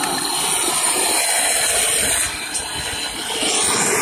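MAPP gas torch flame hissing steadily as it heats an aluminum refrigerator evaporator for brazing with aluminum rod and flux; the hiss dips briefly about two and a half seconds in and swells again near the end.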